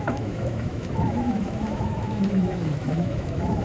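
A faint, distant voice in long, wavering tones, heard over wind and rolling noise from the bike ride.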